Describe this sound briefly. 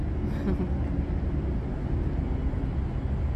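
Street ambience: a steady low rumble of city traffic.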